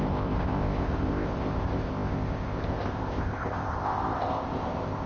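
Medium city traffic on a paving-stone street: a steady rumble of passing cars, swelling about four seconds in.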